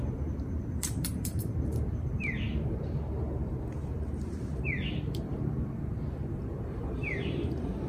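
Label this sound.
bird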